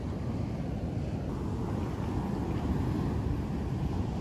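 Steady wind noise on the microphone over surf breaking on the shore.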